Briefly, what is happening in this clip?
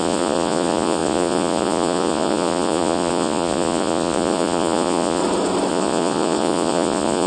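Helicopter engine and rotor noise heard from on board in flight: a steady drone with a constant low hum and no change in pitch.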